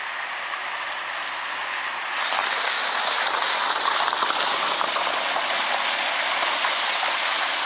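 Steady rush of running water: sewage overflow from a blocked sewer flowing along a street. It grows louder about two seconds in.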